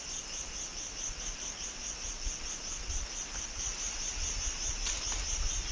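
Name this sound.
insect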